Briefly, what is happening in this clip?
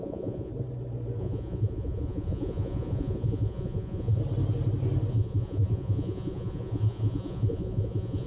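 A 2003 Ford Mustang SVT Cobra's supercharged 4.6-litre V8 idling steadily through its SLP Loudmouth catback exhaust, with a deep, even exhaust note.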